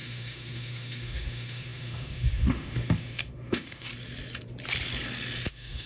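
Daiwa Alphas ITO baitcasting reel, just fitted with new bearings and oiled, being handled and cranked: a ratcheting gear sound with a handful of sharp clicks spread through, and a brief whir of the spool about four and a half seconds in.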